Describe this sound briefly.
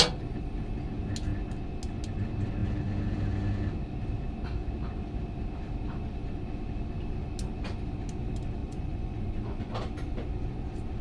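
Steady low hum with a few faint steady tones held under it, and scattered sharp clicks.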